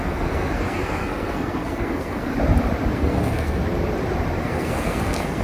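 Steady rumble of traffic on a main road, with one vehicle's engine note faintly standing out around the middle.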